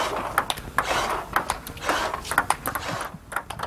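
Table tennis balls clicking in quick succession, several a second, off the table and a bat as a ball-throwing robot set to its fastest level fires balls at a player.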